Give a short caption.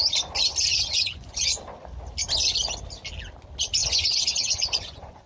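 A flock of lovebirds chattering.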